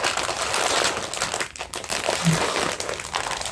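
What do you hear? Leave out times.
Plastic packets of embroidery floss skeins crinkling as they are handled.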